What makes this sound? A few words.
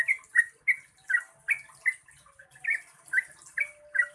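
bulbul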